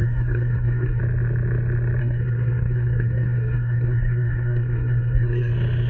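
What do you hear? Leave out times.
Metal lathe running steadily with an even low hum, its spindle turning the workpiece.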